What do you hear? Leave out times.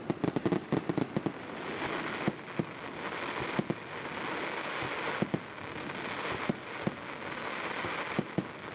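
Aerial fireworks display: a rapid, irregular string of shell bursts and bangs.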